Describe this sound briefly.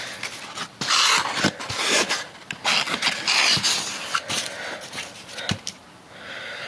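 Shipping box being opened by hand: tape and packaging tearing, with paper and plastic packing material crinkling, in an irregular run of tearing and crackling noises with a few brief pauses.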